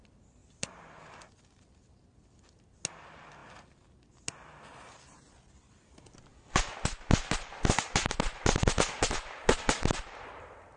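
A lighter struck three times, each click followed by a short hiss. About six and a half seconds in, a firecracker string ('machine-gun belt') goes off in a rapid run of many loud bangs lasting about three and a half seconds.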